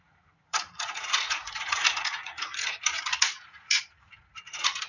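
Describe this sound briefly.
Small balls rolling and clattering down a plastic building-block marble run, clicking along its tracks and spinning through its spiral funnels. The balls go down in several runs that each die away, with short quiet pauses between runs.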